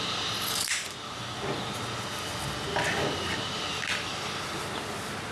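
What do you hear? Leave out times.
Scissors snipping through strips of decorative tape: a handful of separate sharp cuts.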